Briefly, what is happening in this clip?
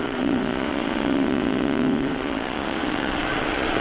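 Vauxhall Omega 3.2 24v V6 engine running while the car is driven, picked up by a microphone in the engine bay near the K&N air filter, over a steady wash of road and tyre noise.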